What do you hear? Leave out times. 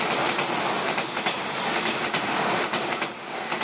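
A JR 381 series electric limited express passing close by on curved track.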